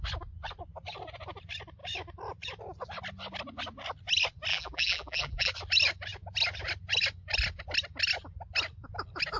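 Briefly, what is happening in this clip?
Chukar partridges calling.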